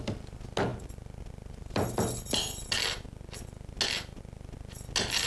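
A hand striking a wooden tabletop in an uneven rhythm: about ten knocks and slaps, some sharp and some broader, tapping out a dance rhythm.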